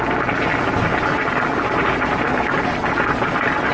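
A pot boiling on the stove: a steady bubbling with many small pops and crackles.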